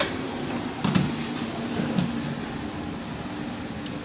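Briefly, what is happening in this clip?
Light handling sounds as wires and a screwdriver are worked at a magnetic contactor.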